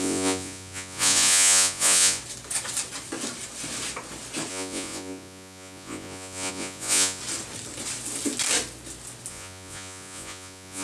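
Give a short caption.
Spinal backboard restraint straps being pulled and fastened across a patient's chest: several short, scratchy bursts of rustling noise.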